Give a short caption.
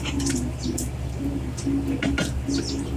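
Spoon and fork clinking and scraping against plates during a meal of rice and adobo. There are several sharp clinks.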